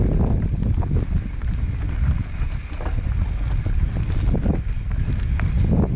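Mountain bike riding down a rocky, rooty dirt trail: a steady low rumble of wind buffeting the helmet-camera microphone, with many scattered knocks and rattles as the tyres and frame bounce over rocks and roots.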